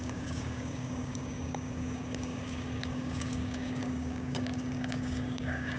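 RC rock crawler's electric motor and gearbox whining steadily as the truck crawls over the dirt bank, with a few sharp clicks and ticks from the tyres and chassis on twigs and stones.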